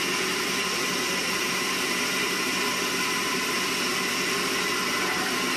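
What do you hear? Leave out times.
Horizontal band sawmill running steadily, its blade cutting lengthwise through a squared log of yellow resin wood.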